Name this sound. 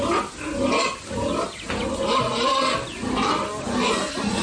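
pig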